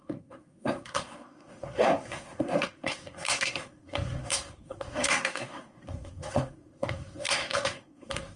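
Hands kneading a stiff flour dough in a plastic bowl: irregular soft slaps, squishes and knocks of the dough against the bowl, about one or two a second.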